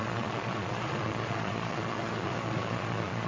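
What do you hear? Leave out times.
Small engine lathe running under power while turning a metal workpiece: a loud, steady machine hum with a few constant tones from the motor and headstock gearing.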